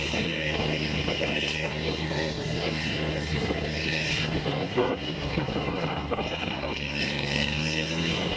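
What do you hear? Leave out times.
Challenger MT765B rubber-tracked tractor's diesel engine running steadily under load, pulling a seven-furrow reversible plough, with a steady high whine over the engine note.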